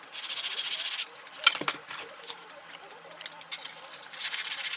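Sandpaper rubbing in very fast strokes over a small hand-held part, sped up to double speed. It comes in two bouts with a pause between them, and a short knock falls early in the pause.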